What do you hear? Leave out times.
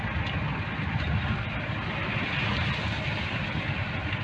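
A 4×4 jeep's engine running steadily, heard from inside the cab, with road noise from the rough dirt track.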